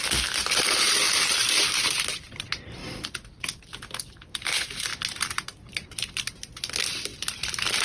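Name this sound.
plastic bag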